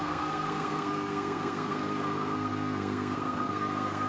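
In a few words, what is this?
motorcycle engine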